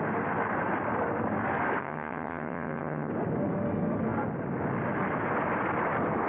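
Continuous rumble of an explosion and rockslide on an old film soundtrack, dull and without treble.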